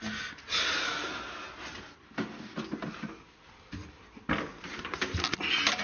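Handling noise while cables are being plugged into a power amplifier: rustling, with scattered clicks and knocks from connectors and leads. The knocks come more often in the second half.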